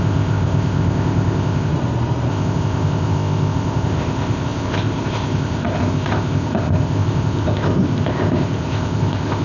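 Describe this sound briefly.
Minced pork sizzling in a stone-coated nonstick wok while a wooden spatula stirs it.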